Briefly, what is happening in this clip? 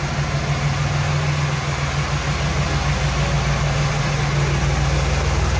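A 2006 Dodge Ram 2500's Cummins 5.9-litre inline-six turbodiesel running at low speed as the truck creeps forward.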